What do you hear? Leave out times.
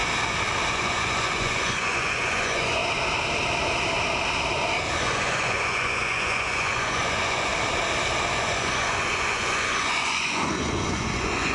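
F/A-18E Super Hornet's twin jet engines on the catapult.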